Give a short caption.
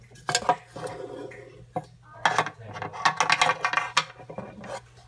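Hard plastic toy dog figurine tapped and clicked against a tabletop as it is hopped along by hand: a few single taps.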